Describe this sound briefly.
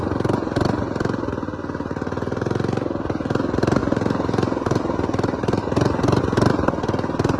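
Small single-cylinder four-stroke Ghost engine on a homemade mini bike, running under throttle while riding up a trail.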